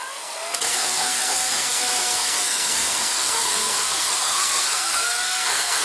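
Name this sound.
chainsaw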